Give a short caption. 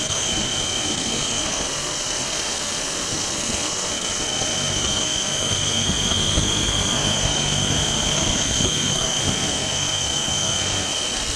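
Onboard sound of a radio-controlled off-road buggy: a loud, high-pitched motor and drivetrain whine that dips and climbs early on.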